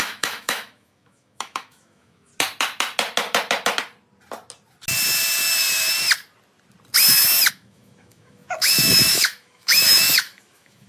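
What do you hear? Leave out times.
Cordless drill with a countersink bit boring screw holes into a wooden crossbeam in five short runs, each a steady whine that starts and stops abruptly. Before the drilling, two quick series of sharp clicks.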